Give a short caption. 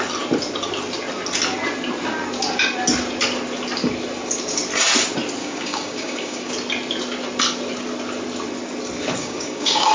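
Close-up eating sounds from oxtail being eaten by hand: scattered wet smacks, slurps and short clicks of fingers and food against plates.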